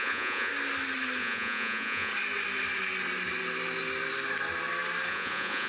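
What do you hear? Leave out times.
Kawasaki Z750's inline-four engine heard from the saddle under a heavy rush of wind on the microphone.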